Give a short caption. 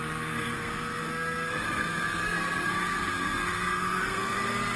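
Snowmobile engine running as it travels along the trail.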